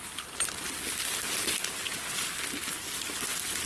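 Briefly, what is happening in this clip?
Rustling and crackling of tall dry grass and weeds brushed by feet and legs walking through a field.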